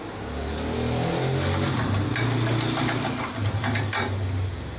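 A low engine hum that shifts in pitch, with a few light metal clicks as a screwdriver works at a screw in an old Elgin sewing machine.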